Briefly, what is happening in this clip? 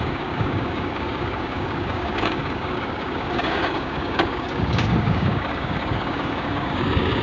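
Ford 4000 tractor engine running steadily.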